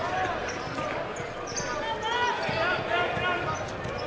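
Basketball being dribbled on a hardwood court with sneakers squeaking, over a steady murmur of crowd voices in an arena.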